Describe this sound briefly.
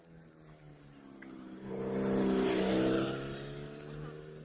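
A van drives past.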